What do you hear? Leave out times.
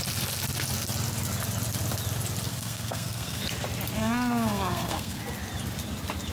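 Pumpkin-flower fritters in gram-flour batter sizzling and crackling in mustard oil in a karai, with a spatula clinking and scraping against the pan.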